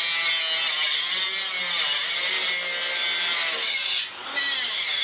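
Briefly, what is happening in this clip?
Electric angle grinder cutting steel, its whine wavering in pitch as the disc bites, with four brief dips where it eases off the work.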